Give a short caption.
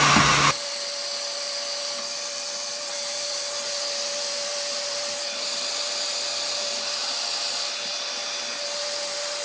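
Heat gun blowing hot air onto PVC pipe: a steady hiss with a low hum.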